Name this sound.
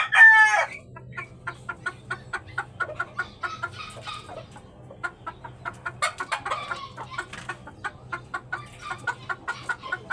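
chicken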